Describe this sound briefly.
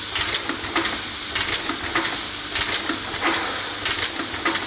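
Automatic HDMI connector assembly machine running.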